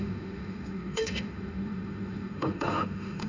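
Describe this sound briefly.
Metal spoon clinking against a glass jar and a large metal basin as quince jam is spooned into jars: scattered, irregular sharp clinks, with a few louder knocks among them.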